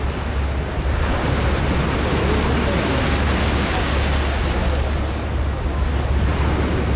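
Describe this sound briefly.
Sea waves breaking and washing up over a rocky, stony shore, surging and easing a few times, with wind buffeting the microphone.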